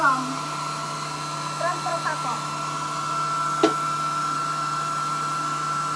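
Handheld hair dryer running steadily with a constant whine while blow-drying a wet dog's coat. A single sharp click sounds about three and a half seconds in.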